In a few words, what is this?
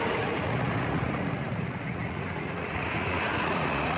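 engine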